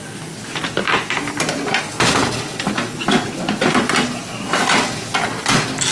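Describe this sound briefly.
Metal kitchenware clattering: a wire air-fryer basket and metal sheet pan of roasted potatoes knocked and scraped by a spoon and handled with an oven mitt. It begins with one click.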